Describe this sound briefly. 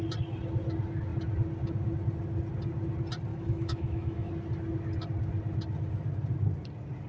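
Truck cab interior on the motorway: the diesel engine runs in a steady low drone with tyre and road noise, and a few short clicks or knocks.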